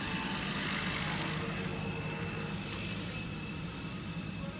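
Aircraft engine running: a steady low rumble with a thin, steady high whine over it, and a rush of noise that swells about a second in and fades.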